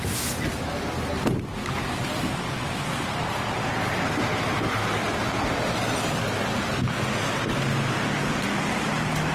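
Steady traffic noise on a wet road, with a sharp, loud bang about one and a half seconds in as a truck door shuts, and a smaller knock later.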